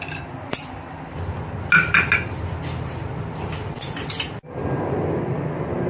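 Wire plate-lifting clip clinking against a ceramic plate as a plate of steamed egg dumplings is lifted out: a few sharp clinks, the loudest a cluster of three about two seconds in, and more near the middle. After that comes a steady low hiss.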